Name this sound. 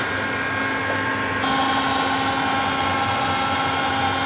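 machine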